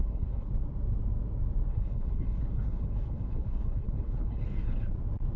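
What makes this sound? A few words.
cat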